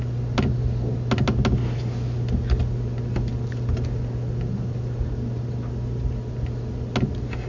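Scattered clicks of a laptop keyboard and trackpad as text is cut, selected and pasted in a document, over a steady low hum.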